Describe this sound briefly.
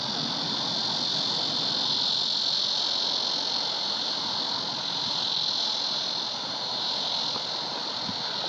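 Steady, high-pitched chorus of summer insects, swelling and easing slightly but never stopping.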